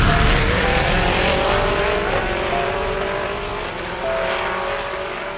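Several GT race cars running at speed, their engine notes overlapping and slowly falling in pitch over tyre and wind noise. The sound fades steadily away.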